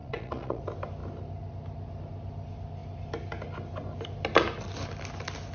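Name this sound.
screwdriver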